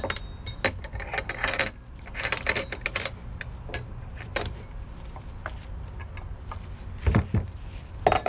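A ratchet strap being fed through and worked around a white plastic tray on a boat's deck: scattered clicks and rattles of the strap's metal buckle, with two louder knocks near the end.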